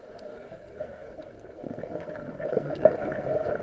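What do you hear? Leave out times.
Scuba diver's regulator breathing underwater, heard through the camera's waterproof housing.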